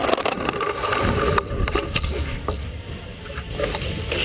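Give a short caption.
Scooter riding fast down a wooden ramp and into a foam pit.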